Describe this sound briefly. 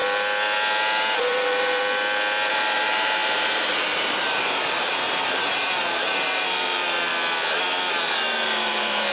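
High-revving sport motorcycle engine heard from on the bike at racing speed.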